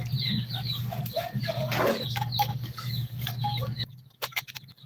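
Chickens clucking in the background over a steady low hum. About four seconds in, the sound drops to near silence, broken by a few sharp clicks.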